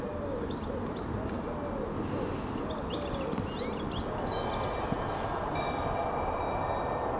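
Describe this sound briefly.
Garden birdsong: a pigeon cooing a run of soft repeated coos, while small songbirds chirp and twitter at intervals.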